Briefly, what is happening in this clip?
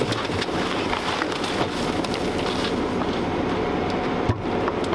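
Garbage truck's diesel engine running steadily, with several sharp knocks as plastic trash cans are banged against the edge of the truck's container while being emptied by hand.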